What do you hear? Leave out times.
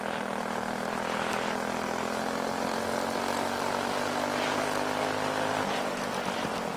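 Racing kart's Briggs & Stratton Animal single-cylinder four-stroke engine, heard on board, pulling hard around a dirt oval. Its pitch drops as the kart enters each turn.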